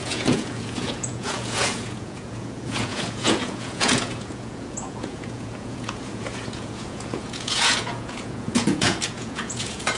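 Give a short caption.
Duct-taped cardboard box being ripped apart and crushed by hand and foot.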